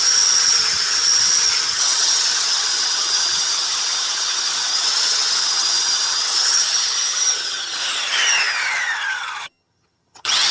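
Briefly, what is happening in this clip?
Electric angle grinder running at high speed while grinding and shaping a PVC pipe knife handle, its whine wavering as it bears on the work.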